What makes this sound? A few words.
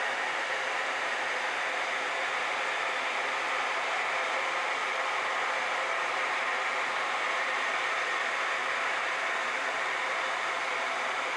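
blower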